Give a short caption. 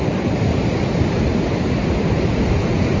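Ocean surf washing in on the beach with wind blowing past: a steady rushing noise with no distinct breaks.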